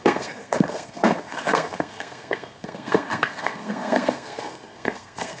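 Black cardboard inner box of a motherboard being handled by hand: a few sharp knocks and taps of the cardboard in the first two seconds, then softer scraping and rustling.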